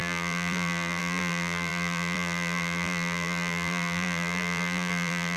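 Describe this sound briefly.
Countertop blender motor running steadily, blending a liquid mango smoothie.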